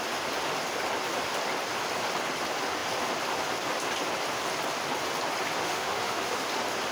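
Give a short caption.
Steady rain falling: an even, unbroken hiss of rain on surfaces, with faint drop ticks now and then.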